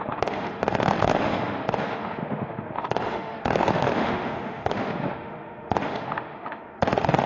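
Aerial fireworks bursting overhead one after another, each bang followed by a dense crackling that fades over a second or two; the loudest burst comes near the end.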